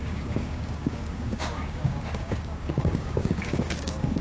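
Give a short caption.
Hoofbeats of a horse cantering on a sand arena surface.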